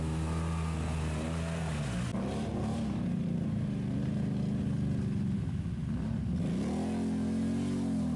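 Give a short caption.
ATV engines working through deep mud.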